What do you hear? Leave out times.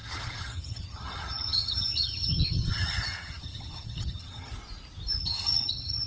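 Small birds chirping in short, high tweets.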